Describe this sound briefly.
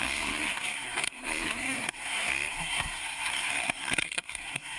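Kawasaki KX450 dirt bike's single-cylinder four-stroke engine revving hard and shifting, the pitch climbing and falling again and again as the bike races around a motocross track, with wind rushing over the helmet camera.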